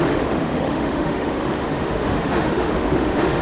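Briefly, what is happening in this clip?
Pullman Standard R46 subway train departing an underground station, its motors whining up in pitch as it pulls away and its wheels clacking over rail joints.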